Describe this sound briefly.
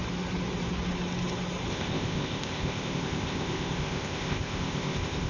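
Steady cabin noise inside an Airbus A319 taxiing after landing, its jet engines running at idle: a constant low hum over an even rush of air and engine noise.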